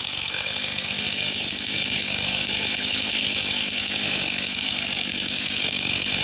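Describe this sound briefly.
Two-stroke chainsaw cutting into a tree trunk at full throttle, its pitch sagging under the load.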